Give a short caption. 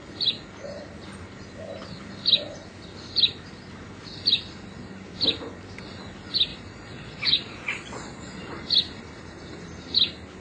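A bird chirping faintly.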